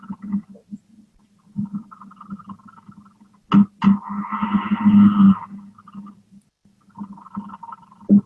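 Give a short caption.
Substrate-borne vibratory courtship signals of a male Habronattus jumping spider, picked up by a phonograph-needle vibration sensor and played back as sound: intermittent buzzing bursts over a low hum, with scattered sharp clicks.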